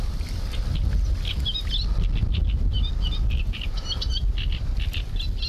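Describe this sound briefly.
Wind rumbling on the microphone.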